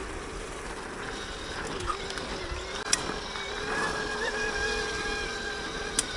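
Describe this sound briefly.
Throne Srpnt 72V electric dirt bike riding singletrack: the electric motor's whine wavers in pitch as speed changes, over the noise of tyres on dirt, with a couple of sharp clicks later on.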